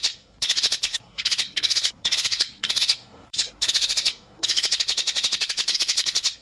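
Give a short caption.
Sparrows chirping loudly in a rapid, nearly unbroken stream of short, high chirps.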